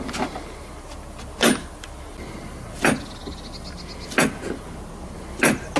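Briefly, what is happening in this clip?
Kitchen food preparation.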